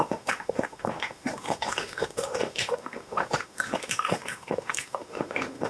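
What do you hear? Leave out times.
Close-miked wet chewing and slurping of spicy Toowoomba pasta with shrimp in a cream sauce, with small mouth clicks throughout.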